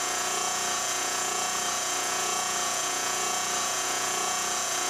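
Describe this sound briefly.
Steady machine noise running without change, with a constant mid-pitched whine and a high whine over an even hiss.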